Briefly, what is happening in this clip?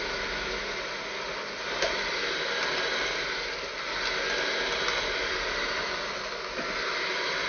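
Electric hand mixer running steadily, its beaters working through a stiff dough in a stainless steel bowl; the whir wavers a little in level as the load changes.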